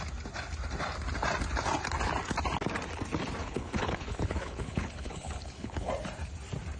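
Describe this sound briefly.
Horse cantering on a sand arena: a steady run of hoofbeats.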